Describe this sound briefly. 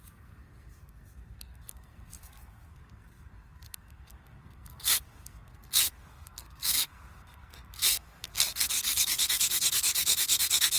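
A firesteel scraping along a pale wooden stick: a few short separate strokes.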